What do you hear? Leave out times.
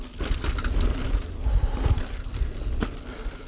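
Niner Jet 9 RDO full-suspension mountain bike ridden fast over dirt singletrack: tyres rolling on dirt and roots, with irregular clatter and knocks from the chain and frame.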